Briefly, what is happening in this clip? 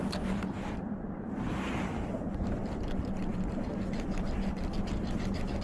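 Spinning reel ticking rapidly while a hooked fish is wound in, over the low steady hum of a bow-mounted electric trolling motor.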